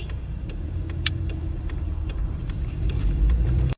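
Car cabin noise from a moving car: low engine and road rumble with a steady hum, growing louder near the end, with a few light knocks of the phone being handled. It cuts off suddenly just before the end.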